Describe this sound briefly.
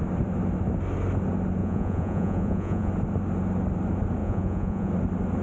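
Motorcycle engine running at a steady cruise on the open road, with wind and road noise.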